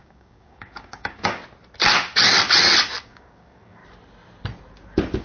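Cordless power driver spinning for about a second, in two or three short runs about one and a half seconds in, backing screws out of a circular saw's plastic clamshell housing. A few light clicks and knocks from handling the parts come before and after.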